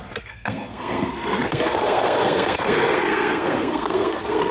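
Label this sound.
skateboard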